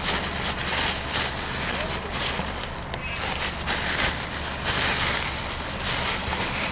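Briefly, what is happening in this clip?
Thin clear plastic bag crinkling and rustling as it is pulled and unwrapped from around a cardboard takeout box, in an irregular run of small crackles.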